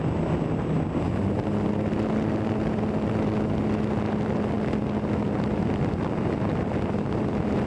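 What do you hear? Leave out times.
Radio-controlled Super Cub model airplane's motor and propeller running in flight, recorded on board. The hum's pitch steps up and down a few times, and wind rushes over the microphone.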